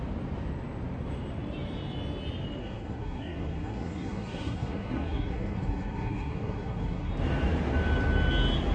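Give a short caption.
Street traffic noise coming through an open window.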